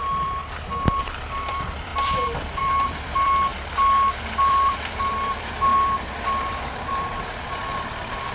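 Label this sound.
truck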